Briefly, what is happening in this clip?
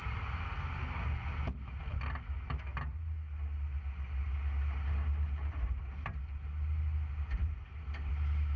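Off-road vehicle engine idling steadily, a low, constant rumble heard from the hood.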